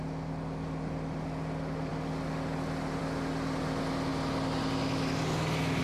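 Caterpillar 3208 V8 diesel of a White 4-225 articulated tractor running steadily under load while pulling a disc, growing louder as the tractor comes close and passes over. A rising hiss of disc blades cutting through the soil and corn stubble joins in over the last couple of seconds.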